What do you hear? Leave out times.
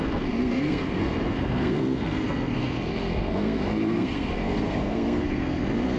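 Dirt bike engine revving up and down over and over, as when ridden hard through turns and gears.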